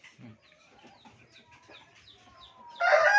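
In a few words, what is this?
rooster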